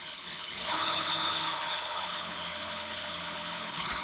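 Electric drill boring a twist bit into plywood: a rougher start as the bit bites, then a steady motor whine that winds down near the end.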